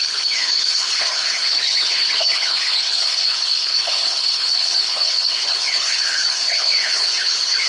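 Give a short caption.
Nature ambience of insects trilling steadily on one high note.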